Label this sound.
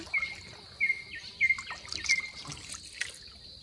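bird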